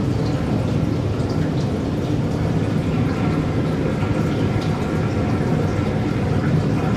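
Liquid film fixer running in a steady stream from a dispenser spigot into a tilted plastic film developing tank as the tank fills.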